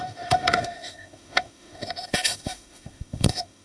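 Handling noise at an open generator compartment: a string of sharp clicks and knocks with a short scrape partway through and one loud knock near the end. The generator itself is not running.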